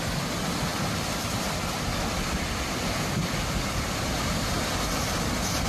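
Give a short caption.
Sea surf washing and breaking against rocks on a rocky shoreline, a steady rushing wash of water, with wind buffeting the microphone.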